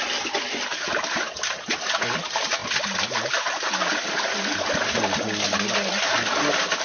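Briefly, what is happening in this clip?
Thin plastic bag crinkling and rustling in quick, irregular clicks as grilled fish are pushed off split-bamboo skewers into it, over a steady hiss.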